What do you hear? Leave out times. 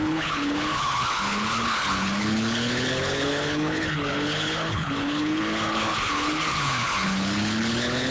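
BMW E36 3 Series spinning its rear tyres in continuous donuts.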